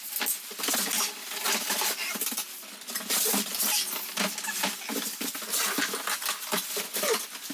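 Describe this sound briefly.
Cardboard boxes being lifted out of a large carton and set down, with irregular scraping, rustling and knocks of cardboard on cardboard.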